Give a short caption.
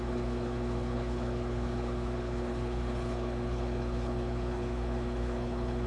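Hot-air rework station running steadily: a constant hum from its air pump with the rush of hot air from the nozzle, blowing onto a surface-mount chip to melt its solder. The solder is not yet letting go.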